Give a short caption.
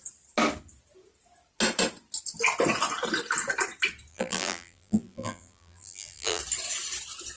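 Grape vinegar poured in three short splashing streams, measured a tea glass at a time into jars of cucumbers for pickling. Between the pours come a few sharp knocks of a glass and a plastic bottle set down on the countertop.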